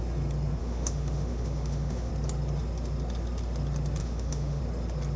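Small metallic clicks and ticks as a threaded retaining ring is unscrewed by hand from the back of a lock cylinder, with one sharper click about a second in, over a low hum.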